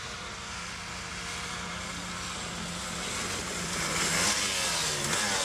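Snow quad's engine running steadily under throttle, getting louder about three and a half seconds in along with a rushing hiss; its pitch dips briefly near the end.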